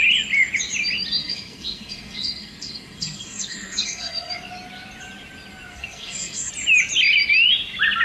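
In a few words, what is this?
songbird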